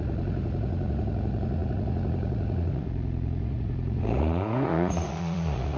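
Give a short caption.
Mitsubishi Lancer Evolution X's turbocharged 2.0-litre 4B11 inline-four exhaust idling steadily just after starting.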